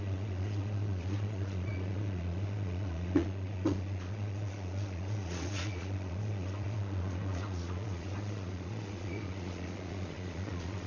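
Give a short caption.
A steady low machine hum over even background noise.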